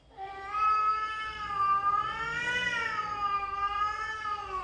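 A domestic cat's long, drawn-out yowl (caterwaul), starting about half a second in and lasting over four seconds, its pitch wavering slowly up and down. It is an aggressive warning call in a face-off with another cat.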